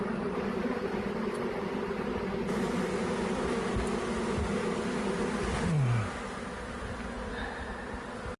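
Swarm of honeybees buzzing steadily at close range, with single bees flying past close by, their pitch falling as they pass, about six seconds in and again near the end.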